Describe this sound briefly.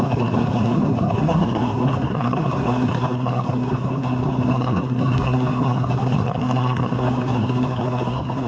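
Motorcycle engine running at a steady cruising pitch, heard from on board with wind rushing over the microphone.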